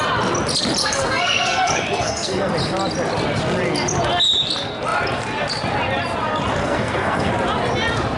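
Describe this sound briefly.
Basketball game sounds: a ball bouncing on the court amid many overlapping voices of players and spectators calling out and shouting.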